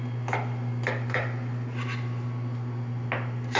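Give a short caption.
Knife cutting firm fruit (pear and apple) on a plastic cutting board.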